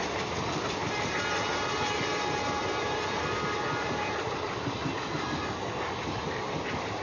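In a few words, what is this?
diesel train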